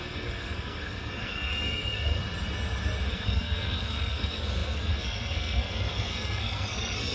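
Airliner pushback: the tug's engine and the aircraft's jet engines running together as a steady heavy rumble with a thin turbine whine on top. The rumble grows louder about half a second in.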